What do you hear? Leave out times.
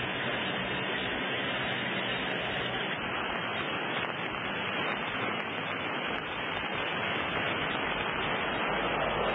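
Steady, loud hiss of water and traffic on a flooded street.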